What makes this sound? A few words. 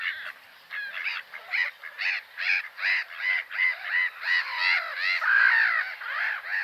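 gull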